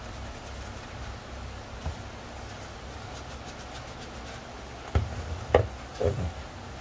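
Fine sanding sponge rubbing over a plastic helmet shell. About five seconds in come three quick knocks, the helmet being set down and shifted on the plastic-sheeted bench.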